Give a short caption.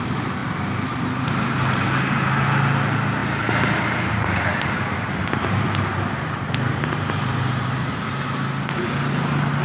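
Electric multiple unit (EMU) local train running as it crosses from one line to another, heard faintly: a low steady hum with a handful of sharp clicks scattered through.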